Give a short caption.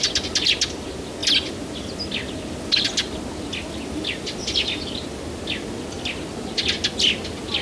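Small songbirds chirping and singing in quick, high notes, several at once, in near-continuous runs.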